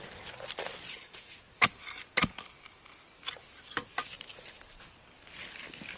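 Irregular sharp clicks and knocks, a few close together about two seconds in, with a scratchy rustle between them.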